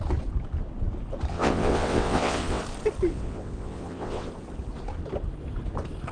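A person jumping feet-first off a boat into the sea: a big splash about one and a half seconds in, then churning water settling. Another splash near the end.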